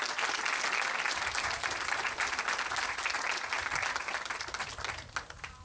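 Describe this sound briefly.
Audience applauding.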